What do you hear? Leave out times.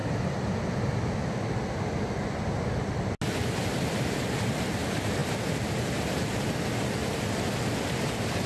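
Loud, steady rush of a fast mountain stream tumbling over rocks.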